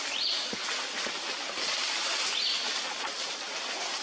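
Forest ambience: a steady high hiss, with two short high chirps that fall in pitch, about two seconds apart, and one sharp click a little later.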